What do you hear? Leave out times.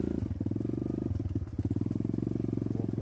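A close engine running steadily at low revs, with a fast even pulse, as a small vehicle moves slowly over a rough, potholed dirt track.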